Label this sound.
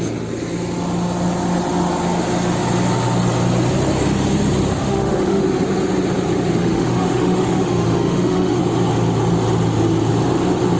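engine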